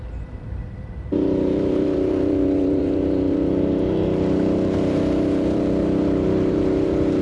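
Engine of a small pilot boat running steadily, a loud, even drone that comes in suddenly about one and a half seconds in, after a fainter low rumble.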